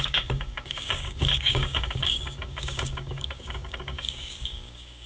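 Rapid ratcheting clicks from the screw-on lever head of a home carbonating bottle being twisted by hand, thinning out and stopping near the end.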